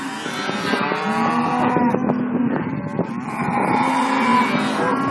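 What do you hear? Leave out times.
A herd of Simmental calves mooing, many calls overlapping one another almost without a break.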